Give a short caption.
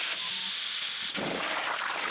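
Steady hiss of air and steam at a CNC plasma cutting table while the torch moves between cuts.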